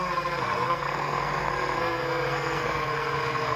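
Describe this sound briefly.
Four brushless motors and propellers of a ZMR250 FPV racing quadcopter, heard from the GoPro mounted on its frame: a loud whine whose pitch rises and falls with the throttle as it manoeuvres, dropping sharply a few times.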